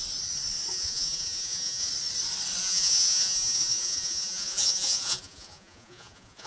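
Toy quadcopter's small motors and propellers whining high and wavering, rising in pitch about halfway through. A few clatters follow and the motors cut off suddenly about five seconds in, as the drone tips over in the wind and the throttle is cut.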